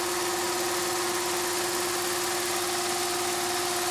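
BYC sugar coating machine running: its pan drive motor, on an inverter speed control, gives a steady hum with a hiss and one held tone. A second, higher tone comes in about two and a half seconds in while the speed knob is being turned.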